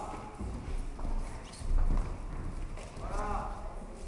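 Boxers' feet stepping and shuffling on the ring's canvas platform, giving irregular dull thuds, with a louder thump about two seconds in. A voice calls out from ringside at the start and again about three seconds in.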